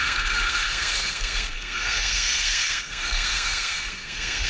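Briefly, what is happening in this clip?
Skis carving turns on groomed snow.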